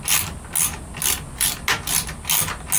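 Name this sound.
ratchet wrench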